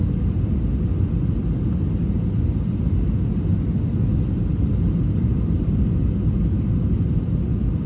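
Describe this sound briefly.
Steady low rumble of an Airbus A321 airliner in flight on approach, heard as cabin noise, with a faint steady tone running through it.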